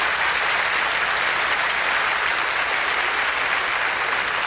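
Audience applauding, steady and sustained, beginning to die down near the end.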